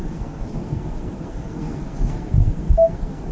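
Two short, faint beeps about three seconds apart, typical of a car infotainment touchscreen confirming taps, over a low rumble inside a quiet, parked car cabin.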